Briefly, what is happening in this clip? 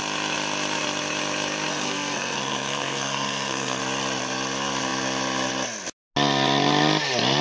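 Several sharp axe strikes on wood.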